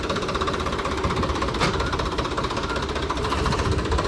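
Tractor's diesel engine running steadily, a close, evenly pulsing knock. A short click about two seconds in.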